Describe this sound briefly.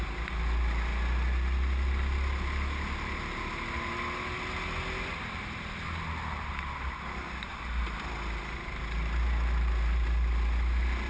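Go-kart engine running under way, its pitch rising and falling as the kart speeds up and slows.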